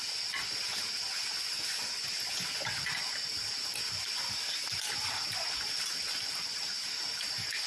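Spoons clinking and scraping against plates and a steel bowl during a meal: a handful of faint, scattered clicks over a steady high-pitched hiss.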